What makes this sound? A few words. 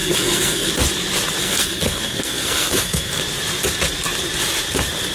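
digging stick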